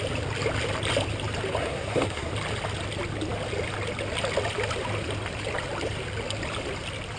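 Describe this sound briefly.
Small waves lapping and trickling against shoreline rocks, with a few faint ticks of splashing water.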